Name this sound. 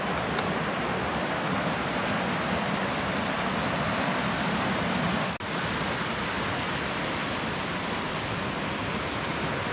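river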